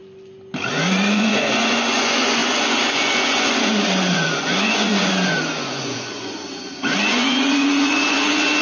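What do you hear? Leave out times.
Philips blender's brushed motor run without a jar on a test after new carbon brushes are fitted.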